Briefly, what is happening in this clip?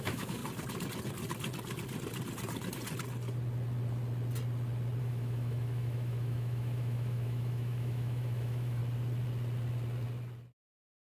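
Maytag top-load washing machine.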